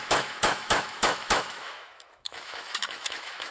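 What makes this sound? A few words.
pistol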